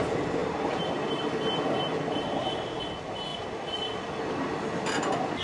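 Passenger train coaches rolling past close by, their steel wheels running on the rails with a steady rumble. A sharp clack of wheels over a rail joint comes at the start and again about four and a half seconds in, with a faint high-pitched wheel squeal in between and near the end.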